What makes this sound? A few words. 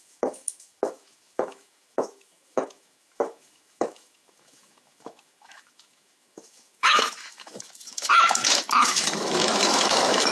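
dog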